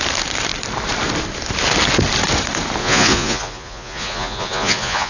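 Footsteps crunching through leaf litter and twigs, with sharp twig snaps and crackles. They are busiest in the first three seconds or so and sparser after.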